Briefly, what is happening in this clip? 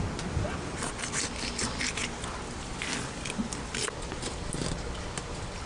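Knife cutting into a hogfish's scaled skin and flesh for filleting: faint crunching and scraping strokes.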